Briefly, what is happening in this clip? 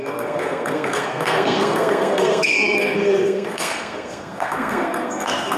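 Table tennis rally: a plastic ball clicking off bats and the table in quick succession, with one player blocking on the backhand with medium pimpled OX rubber, and voices in a large hall. The sound starts just after the opening silence.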